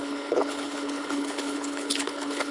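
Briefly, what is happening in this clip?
Cardboard box flaps and plastic wrapping being handled while unpacking a boxed ultrasonic cleaner.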